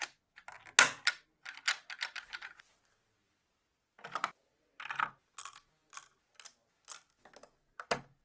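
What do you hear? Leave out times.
Plastic model engine kit parts being handled and fitted together: irregular sharp clicks and clacks, some in quick clusters, with short quiet gaps between them.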